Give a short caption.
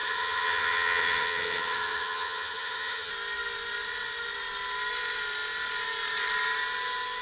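Eachine Turbine QX70 micro quadcopter in flight: a steady high-pitched whine from its small brushed motors and ducted propellers, wavering up and down as the throttle changes.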